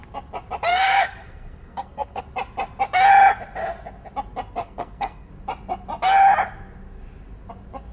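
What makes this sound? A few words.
chicken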